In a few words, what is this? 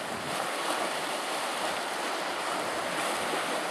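waves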